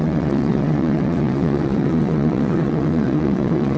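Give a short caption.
Steady rumble of an Airbus A320 taxiing, heard inside the passenger cabin: the jet engines at idle with the airframe rolling.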